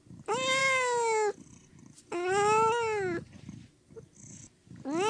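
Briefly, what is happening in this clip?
A series of different animal calls in turn.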